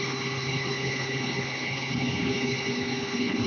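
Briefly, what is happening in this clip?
Langmuir Systems MR-1 gantry CNC mill full-width slotting aluminum with an end mill at 8,000 rpm and 235 inches a minute: a steady cutting tone over a hiss. It holds the cut under load without bogging down or stalling.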